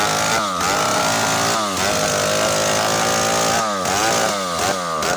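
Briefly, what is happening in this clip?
Two-stroke Stihl chainsaw running at low speed.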